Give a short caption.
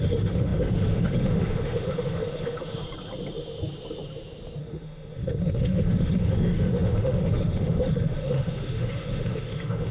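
Scuba diver's breathing heard underwater.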